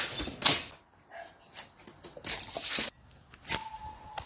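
Knocks and clatter of a house door being opened and closed on the way outside, with a short steady tone near the end.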